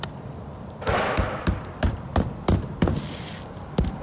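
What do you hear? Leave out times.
Hammer nailing roofing nails through asphalt ridge cap shingles.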